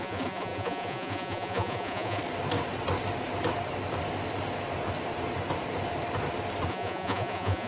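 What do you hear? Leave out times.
Chopped ginger and garlic sizzling in a little hot oil in a steel kadai: a steady frying hiss with scattered small pops and crackles as they turn golden.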